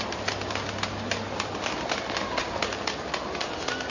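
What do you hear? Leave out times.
Footsteps clicking on a hard tiled floor at a steady walking pace, over a steady low hum and background bustle.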